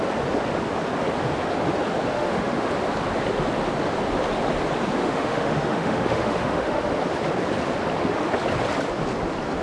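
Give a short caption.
Small rocky trout stream running over stones in shallow riffles, a steady rushing of water.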